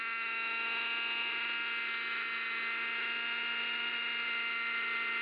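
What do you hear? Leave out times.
Small model-helicopter engine of a vintage GMP Rebel RC helicopter running with its rotor turning, a steady buzzing drone.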